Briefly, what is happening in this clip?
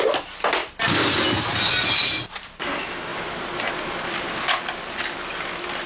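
A run of sharp clicks and knocks.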